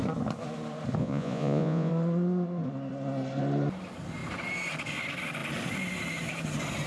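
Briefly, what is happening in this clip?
Škoda Fabia R5 rally car's turbocharged four-cylinder engine at full throttle, its pitch climbing and dropping sharply again and again through quick gear changes, over several passes of the car.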